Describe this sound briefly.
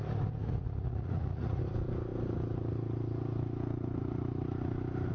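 Yamaha R15 V3's single-cylinder engine running under way.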